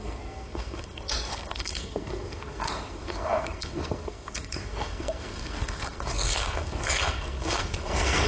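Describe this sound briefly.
Close-miked eating: several people chewing and taking crunchy bites of young radish kimchi noodles and side dishes, with many short clicks throughout.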